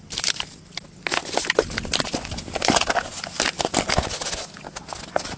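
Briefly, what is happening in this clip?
Small cardboard box being closed and sealed with kraft paper tape by hand: an irregular run of sharp taps, scrapes and crinkles as the flaps are pressed shut and the tape is smoothed and slapped down onto the cardboard.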